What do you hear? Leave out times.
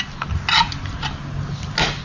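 Flathead screwdriver prying and scraping at the old water pump plate and gasket on an outboard motor's lower unit to work them loose. It makes a string of irregular sharp clicks and scrapes.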